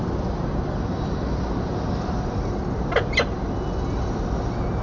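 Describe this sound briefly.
Peregrine falcon nest ledge.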